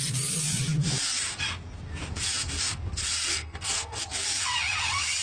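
Toy excavator's bucket scraping and digging through sand in a run of gritty, irregular rasps, with a low hum that stops about a second in.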